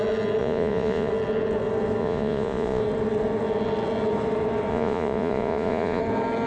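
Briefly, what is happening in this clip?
Several J-class hydroplane outboard engines running at racing speed, a steady high-pitched buzz of overlapping engine notes whose pitches drift slightly as the boats run the course.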